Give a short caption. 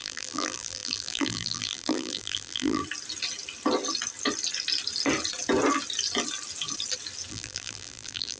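Tadka of green chillies, curry leaves and mustard seeds sizzling and crackling in hot oil in an aluminium pan, stirred now and then with a steel spoon.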